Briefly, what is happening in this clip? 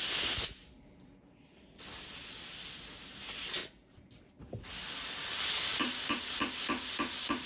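Compressed air blown in hissing bursts into the port of a seized, rusted hydraulic cylinder from a 1970 Triumph TR6; the piston does not budge.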